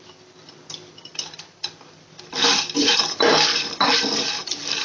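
A silicone spatula stirring fried peanuts, chana dal, chillies and curry leaves around a kadai in hot oil: a few faint clicks, then about halfway through a run of scraping and rattling, with one sharp knock of the spatula on the pan a little later.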